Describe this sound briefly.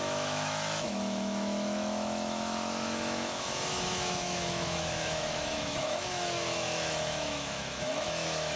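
C8 Corvette Stingray's mid-mounted 6.2-litre V8, heard from a microphone on the engine, pulling hard under acceleration on track.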